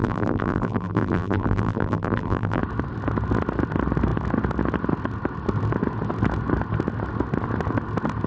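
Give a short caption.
Steady rushing wind noise on the microphone of a camera riding along on a road bicycle, mixed with road noise.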